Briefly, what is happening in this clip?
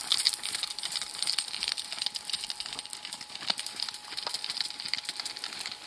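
A horse's hoofbeats on arena sand as it canters on the lunge line, under a steady dense crackle.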